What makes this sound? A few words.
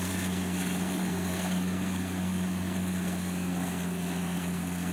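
combine harvester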